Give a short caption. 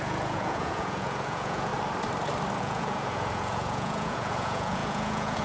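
Small engine of a motorized rail skate running steadily as the trolley rolls along the railway track.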